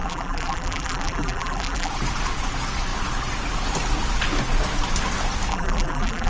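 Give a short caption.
Shower water running in a tiled shower room.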